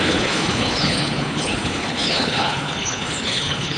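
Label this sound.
vehicle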